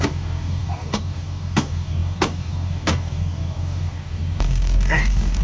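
A Jeep engine idling steadily with the hood open, its serpentine belt no longer chirping after being dressed with a home remedy; a sharp click sounds about every two-thirds of a second. Near the end a louder, deeper rumble of a vehicle driving takes over.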